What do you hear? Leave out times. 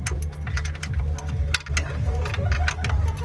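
Irregular metal clicks and clinks from a wrench turning the clamp-band nut on an air-brake spring chamber as it is tightened. Under them runs a steady, low, pulsing machine rumble.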